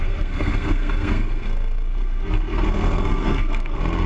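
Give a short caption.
BMW R 1200 GS motorcycle's flat-twin boxer engine running under way, its pitch rising and falling with throttle and speed changes, with constant rushing wind noise over the camera.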